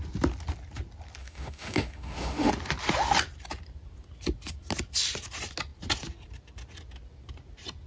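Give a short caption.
Crinkling and rustling of plastic wrap and tissue paper as a new handbag is handled and unwrapped, with small clicks from handling.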